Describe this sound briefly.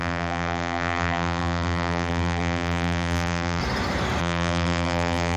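Steady road traffic and the engine of a zero-turn riding mower running.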